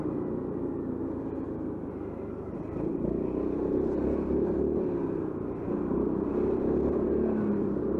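Honda Forza 350 scooter's single-cylinder engine running in slow stop-and-go riding, its note rising and falling with the throttle. It gets louder from about two and a half seconds in, with a couple of short pulls.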